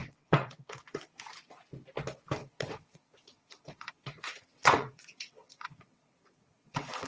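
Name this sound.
card box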